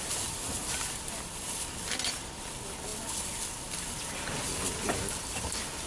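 African wild dogs feeding on an impala carcass: faint tearing and chewing with a few sharp snaps, over a steady background hiss.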